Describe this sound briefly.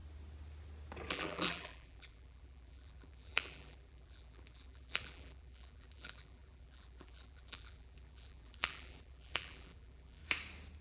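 Scissors snipping a foam squishy toy into chunks.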